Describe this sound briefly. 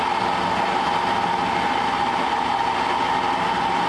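Small manual metal lathe running steadily under power, turning a mild steel bar, with a steady whine.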